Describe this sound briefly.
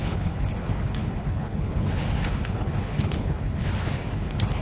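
Thin plastic protective film on a new smartphone crinkling and crackling as fingers peel and handle it, in scattered irregular clicks over a steady low background rumble.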